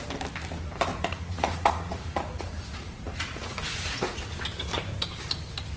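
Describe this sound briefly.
Cardboard firework cake boxes being handled and set into a wire shopping cart.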